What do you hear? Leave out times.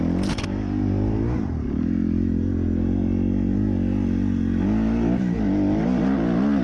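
A 250cc Kawasaki dirt bike engine heard up close from on the bike, revving hard and dropping back again and again as the rider works the throttle and shifts gears.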